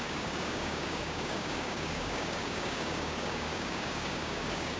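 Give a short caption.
Steady rush of flowing water, unbroken and even.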